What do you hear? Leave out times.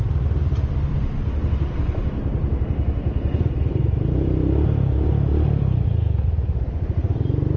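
Motorcycle engine running while riding, its pitch rising and falling again and again as the throttle opens and closes.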